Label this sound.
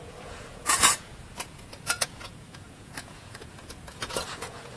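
camp stove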